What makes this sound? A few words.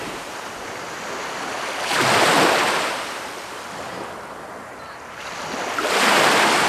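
ocean waves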